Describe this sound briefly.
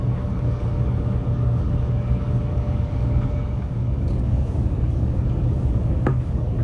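Steady low rumble of a KTX-Cheongryong high-speed train running, as heard inside the passenger cabin.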